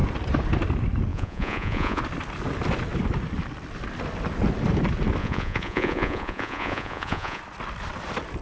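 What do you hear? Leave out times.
Propain Ekano e-mountain bike riding down a trail: wind buffeting the microphone over the rumble of the tyres, with many short clicks and knocks of the bike rattling over the ground.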